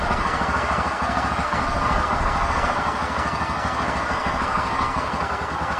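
Bajaj Pulsar N160's single-cylinder fuel-injected engine running steadily at a high idle after a cold start, up around 3,000 rpm: the owner blames a faulty throttle position (TPS) sensor for the raised idle.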